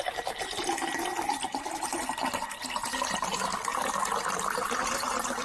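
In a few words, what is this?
pouring water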